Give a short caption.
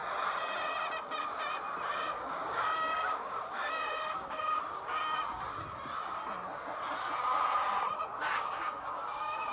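A flock of white layer hens clucking and calling continuously, many birds at once.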